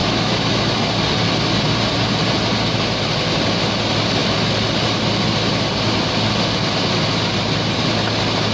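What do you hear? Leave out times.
Piper PA-28's piston engine and propeller droning steadily, heard from inside the cabin. A strong low hum sits under a rushing noise.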